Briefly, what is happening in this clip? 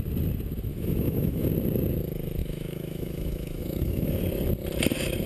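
Yamaha dirt bike's engine running under load as it rides through sand, its revs rising and falling, heard from a helmet-mounted camera with wind buffeting on the microphone.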